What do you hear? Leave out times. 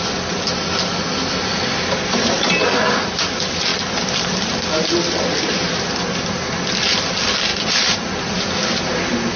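Automated maki sushi rice-sheet machine working, with a steady mechanical running noise and scattered clicks.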